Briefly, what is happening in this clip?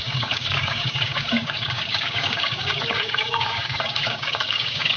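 Flour-coated chicken leg pieces deep-frying in hot oil in a kadhai: a steady sizzle with fine crackling from the bubbling oil.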